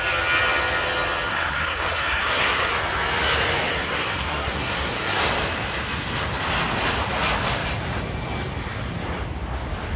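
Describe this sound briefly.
Airbus A340-300 on its takeoff roll and climb-out, its four jet engines at takeoff thrust giving a loud, steady roar with a deep rumble.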